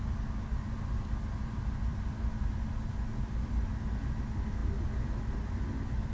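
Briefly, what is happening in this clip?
Steady low rumble and hiss of a fuelled Falcon 9 on its launch pad venting liquid-oxygen vapour, with a faint steady hum underneath.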